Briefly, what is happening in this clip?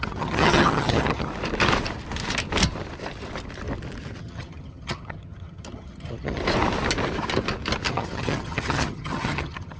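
Stiff sailcloth rustling and crumpling as the sail is handled at the mast, with rope and sail fittings scraping and knocking against it, coming and going irregularly.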